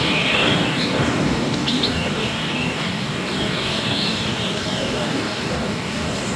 Via S. Francesco, Serra De Conti AN, Italia - lunchtime soundscape
You can hear cooking sounds and some fragments of conversation of a mother and her children an house near the recording spot and the church bells far away. Many bird sounds too that surround the place.
(binaural: dpa into Zoom H6)
Serra De Conti AN, Italy, 26 May 2018